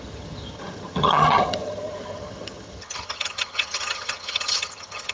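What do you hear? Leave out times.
Hand-tool and handling noises on a plastic electrical enclosure.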